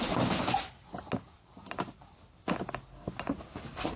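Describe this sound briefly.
A dog and a rooster scuffling on a leather couch and rug: irregular scrabbling, rustling and light thumps of paws and feathers.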